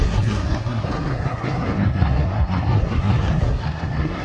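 Mercury 150 outboard motor running steadily in gear at trolling speed, a constant low rumble with water rushing and splashing past the stern.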